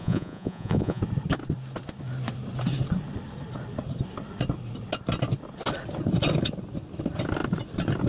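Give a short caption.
Metal parts of a small model-railway riding-car chassis (steel frame, wheelsets, axleboxes) being handled and fitted by hand: irregular light clinks, taps and knocks of metal on metal.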